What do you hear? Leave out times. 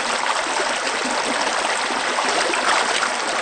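Shallow stream running and trickling over rocks in a steady rush, with a few faint clicks scattered through it.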